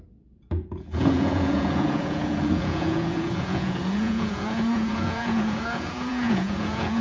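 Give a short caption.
T-fal Turbomix hand blender running in a bowl of thick corn-cake batter.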